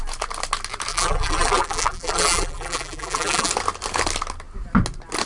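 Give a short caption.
Foil wrapper of a trading-card pack being torn open and crinkled by hand.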